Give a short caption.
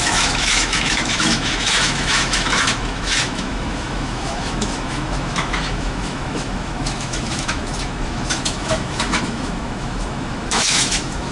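Kitchen utensils and dishes clinking and scraping in short irregular clusters as hot oven-baked pizza sandwiches are lifted off the tray and served, with quieter gaps between.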